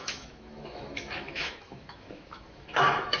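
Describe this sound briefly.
Cutlery and dishes clinking and clattering during a meal: sharp knocks, some with a short ring.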